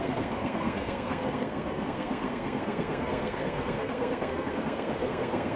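Model railway train running along its track, heard from on board: a steady rumble and rattle of wheels rolling on the rails.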